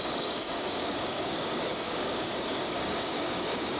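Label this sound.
jet engine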